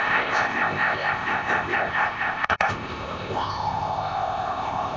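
Amusement-ride siren warbling up and down about four times a second, breaking off near the middle; then a tone glides slowly downward, like a siren winding down.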